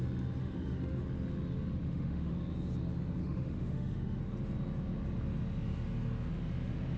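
A motor vehicle's engine running at a steady speed: a constant low hum that holds the same pitch throughout, with no revving.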